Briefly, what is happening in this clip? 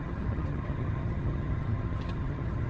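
2003 Pierce Dash fire truck underway: its diesel engine and road noise make a steady, loud, low drone with no rise or fall.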